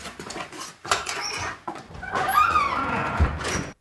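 A wooden front door being handled and shut: a few knocks and clicks, then a creaking, gliding squeal in the second half that cuts off suddenly near the end.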